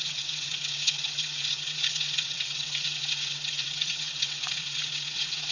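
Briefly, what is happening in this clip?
Underwater ambience: a dense, steady crackle of countless tiny snaps, the sound of snapping shrimp, over a constant low hum.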